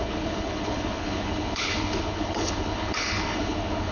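Metal spatula clinking against a stainless steel pot as ground meat is stirred: a handful of sharp clinks with a brief metallic ring, clustered in the second half.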